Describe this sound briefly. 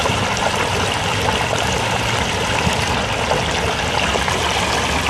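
Whole turkey deep-frying in a pot of hot oil, the oil bubbling and sizzling steadily.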